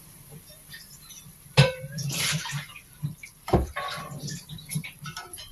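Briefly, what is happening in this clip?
Hot oil sizzling in surges as egg-and-potato balls deep-fry, while a slotted spoon turns them and lifts them out.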